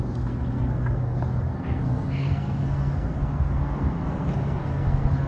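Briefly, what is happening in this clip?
Pickup truck engine idling steadily, a low hum over wind rumble on the microphone.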